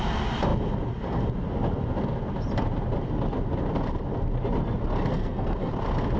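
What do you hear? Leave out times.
T-10M light aircraft rolling out on a grass strip with its engine off: the wheels and airframe rumble and rattle over the uneven ground.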